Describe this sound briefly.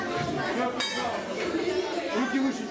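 Overlapping voices of several people talking and calling out in a large hall, with no clear words.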